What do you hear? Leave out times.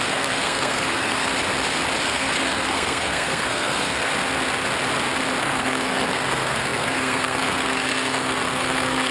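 Onboard sound of a Parkzone T-28 Trojan RC plane in flight: its electric motor and propeller hum steadily under loud rushing wind noise.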